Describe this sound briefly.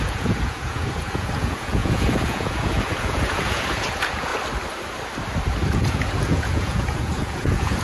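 Small waves breaking and washing in over a shallow shore, swelling and easing as each wave comes in, with gusts of wind rumbling on the microphone.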